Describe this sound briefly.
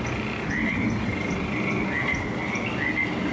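A chorus of frogs calling at dusk: many short, repeated croaking calls overlapping steadily, over a low background rumble.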